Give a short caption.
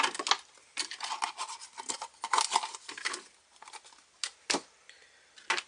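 Stiff clear plastic blister packaging and card being torn and pried apart by hand.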